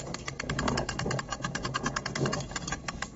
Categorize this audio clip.
Sound effects > Other mechanisms, engines, machines